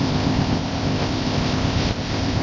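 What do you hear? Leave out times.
Yamaha Wildstar XV1600's air-cooled V-twin engine running steadily at highway cruising speed, with wind rushing past the rider.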